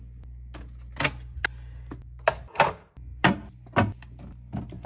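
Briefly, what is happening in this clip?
Food containers and clear plastic bins being set down on refrigerator shelves: a run of irregular knocks and clunks over a steady low hum.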